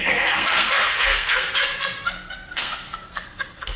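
Hearty laughter in quick repeated ha-ha pulses, loudest in the first two seconds and then fading, with one sharp smack a little under three seconds in.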